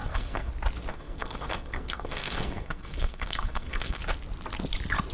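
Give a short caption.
Close-miked chewing and wet mouth sounds of someone eating mutton curry and vegetable pulao by hand, with a steady run of lip smacks and small clicks.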